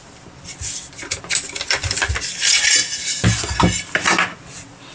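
Light metallic clicks and clinks of a folding knife and screwdrivers being handled and set down on a table, a scattered run of small knocks, the loudest near the middle.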